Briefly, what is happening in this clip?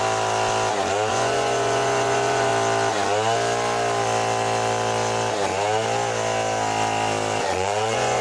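Two-stroke gasoline chainsaw ripping lengthwise along a thick mahogany board under steady load.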